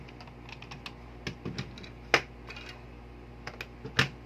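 Light, irregular clicks and taps of the plastic and metal parts of a disassembled spring airsoft pistol being handled and put down on a tabletop, with two sharper knocks, one about halfway through and one near the end.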